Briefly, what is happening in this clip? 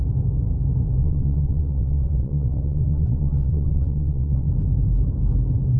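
Steady low rumble of engine and road noise heard inside the cabin of a moving car, with a few faint clicks.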